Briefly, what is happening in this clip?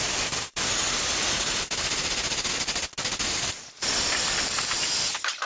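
Rustling and scattered clicks.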